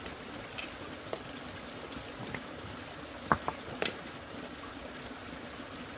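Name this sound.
water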